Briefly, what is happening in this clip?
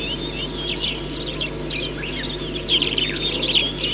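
Savanna birds chirping and trilling over steady, evenly repeating insect-like pulses, with one sharp click late on.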